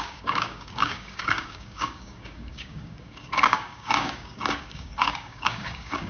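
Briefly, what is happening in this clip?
Hard ice being bitten and chewed close to the microphone.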